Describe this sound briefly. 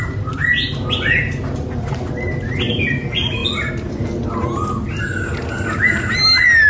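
Caged laughingthrushes singing.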